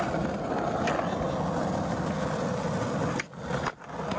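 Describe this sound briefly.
Skateboard wheels rolling steadily over pavement, broken by several sharp clacks of the board hitting the ground.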